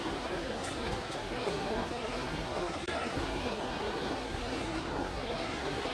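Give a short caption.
Small river running slightly high over a shallow riffle: a steady, even rush of moving water.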